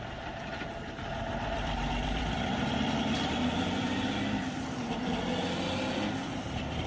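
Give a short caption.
Diesel semi trucks passing close by, their engines rising in pitch as they accelerate away.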